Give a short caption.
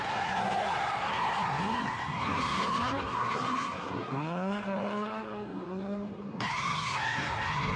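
Drift cars, BMW 3 Series among them, sliding sideways with tyres squealing while their engines rev up and down again and again. The sound breaks off and changes abruptly a few times.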